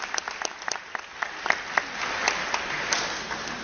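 Audience clapping, the applause thinning out and dying away about three seconds in.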